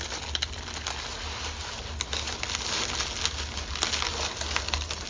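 Hands rummaging through a cardboard box full of packing peanuts: continuous rustling and crinkling with many small scattered clicks.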